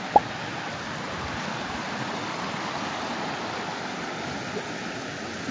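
Steady rushing of flowing water, like a stream, with one short sharp chirp about half a second in.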